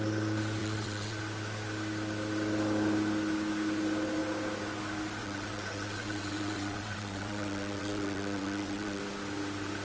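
A machine running steadily: a low hum made of several tones that drift slightly in pitch.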